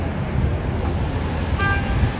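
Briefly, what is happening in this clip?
City street traffic noise: a steady rumble and hiss of cars.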